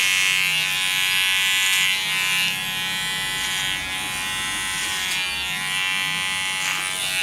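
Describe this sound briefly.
Cordless electric beard trimmer buzzing steadily as it cuts along a man's cheek and beard.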